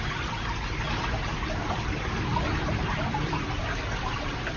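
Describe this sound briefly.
A shallow stream trickling and babbling over stones in a concrete-walled channel, under a steady low rumble of traffic from a busy road and bridge nearby.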